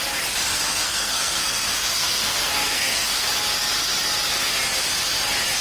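Angle grinder with an abrasive disc grinding the steel of a rebar kris blade: a steady, loud grinding noise with a whine, unbroken throughout.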